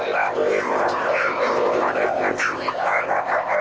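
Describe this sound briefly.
A chorus of many harnessed sled dogs barking, yipping and whining together, the calls overlapping without a break: the eager noise of a team waiting to start.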